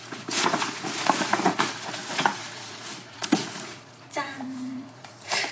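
Paper wrapping rustling and crinkling as a gift-wrapped parcel is torn open and a cardboard box is slid out, with irregular taps and scrapes. A short hummed voice sound comes about four seconds in.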